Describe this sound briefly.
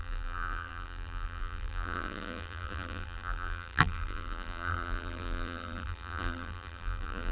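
Dirt bike engine running under load on a trail ride.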